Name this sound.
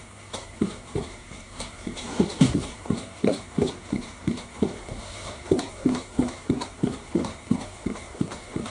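squeeze bottle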